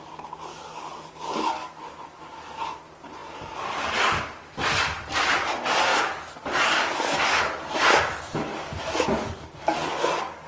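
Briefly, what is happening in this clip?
Steel trowel scraping and rubbing over Kerdi waterproofing membrane, pressing it into the thinset mortar beneath to work out excess mortar and air, in a long run of irregular strokes.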